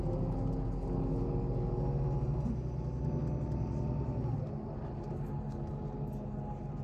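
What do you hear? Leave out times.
MAZ-103 city bus on the move: its diesel engine runs under load with a heavy low rumble, its pitch rising and falling several times as the bus speeds up and slows down.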